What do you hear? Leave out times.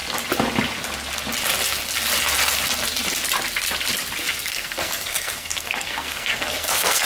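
Chicken feet deep-frying in a wok of hot oil, a dense steady sizzle, with metal tongs clacking as pieces are lifted out.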